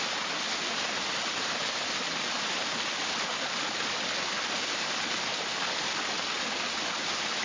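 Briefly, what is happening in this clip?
Small waterfall in a rocky mountain stream, water pouring through a narrow chute between boulders: a steady, loud rushing, heard from right beside it.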